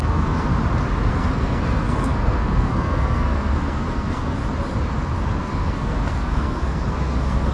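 Steady city street traffic noise: a continuous low rumble of cars on the avenue, with no single vehicle standing out.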